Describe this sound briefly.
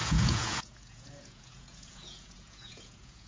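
Beef, broccoli, potato and onion sizzling steadily in a frying pan.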